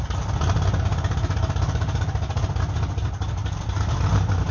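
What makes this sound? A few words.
car engine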